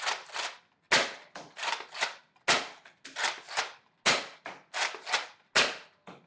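Modified Nerf Longshot blaster, a spring-plunger dart blaster with a pump-action foregrip, being rapidly primed and fired over and over. It gives sharp plastic clacks: a loud strike about every second and a half, each followed by one or two lighter clacks from the pump slide.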